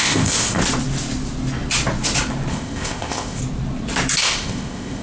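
Hands handling trading-card boxes and packaging: a sharp tap just after the start, a few lighter taps, then a brief rustle or scrape about four seconds in.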